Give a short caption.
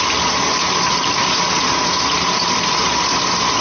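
Shower water running steadily, an even spray and hiss with a faint steady high tone in it.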